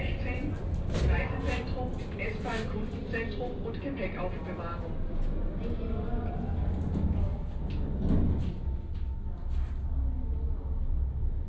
lehrter bahnhof (hbf): aufzugansage, untergeschoss, gleis - Hbf, Vertikale 2.UG - 2.OG
05.01.2009 19:30, elevator ride in berlin main station, 4 floors.
Berlin, Germany, 5 January 2009